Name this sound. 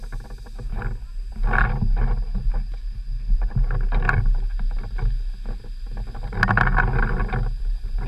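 breathing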